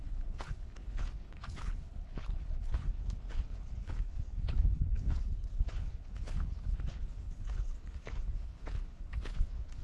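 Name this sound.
footsteps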